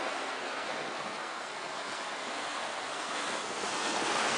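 Sea surf washing and breaking against the concrete tetrapods of a harbour breakwater: a steady rushing that swells a little near the end, with wind buffeting the microphone.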